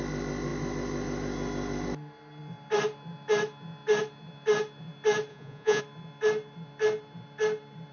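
Desktop CNC lathe-mill running with a steady hum. About one and a half seconds in, this gives way to a regular ticking, about two ticks a second.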